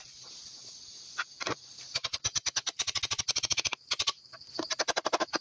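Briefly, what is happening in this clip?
Green bamboo being cut and worked by hand with a blade: irregular chopping, scraping and knocking of bamboo.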